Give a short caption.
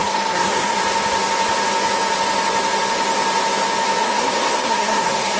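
Black Hawk helicopter's turbine engines running: a steady high whine over a constant rush of noise.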